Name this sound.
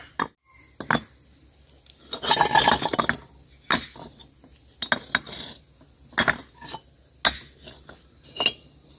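hard objects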